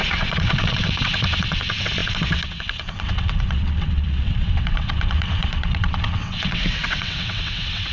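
Wind rushing over the microphone of a helmet camera under an open parachute canopy, with rapid flapping in the airflow. The rush dips and turns duller about three seconds in, and the hiss returns near the end.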